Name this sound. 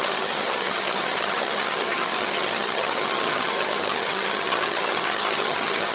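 combine harvester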